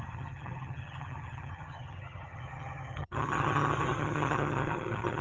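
JCB 3DX backhoe loader's diesel engine running steadily. A little over two and a half seconds in, the sound cuts off abruptly and returns louder, the engine working harder as the loader tips its bucket.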